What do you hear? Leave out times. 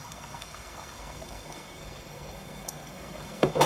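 A pot of meat curry simmering on the hob with a steady bubbling.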